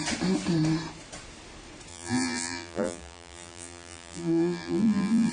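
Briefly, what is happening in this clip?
A woman's voice in several short wordless phrases, like humming or murmuring to herself, with light clicks and scrapes of kitchen handling in between as a knife works on a beetroot.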